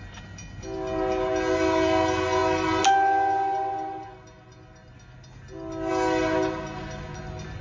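Freight train's locomotive horn sounding two long blasts for a grade crossing. The first blast lasts over three seconds and its tone shifts partway through; the second begins about a second and a half after the first ends. A steady low engine rumble runs beneath both.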